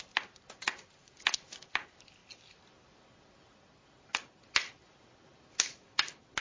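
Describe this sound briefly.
Stone knapping: a hammerstone striking a stone core in sharp, ringing clinks, a few blows at a time with short pauses between.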